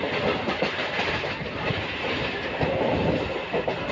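Train running along the track, its wheels clattering over the rail joints in an irregular run of clicks over a steady rumble, heard from aboard the moving coach.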